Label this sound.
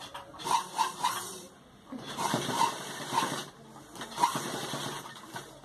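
sewing machine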